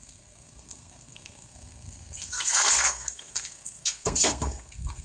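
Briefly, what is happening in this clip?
Knocks and clatter of cookware being handled.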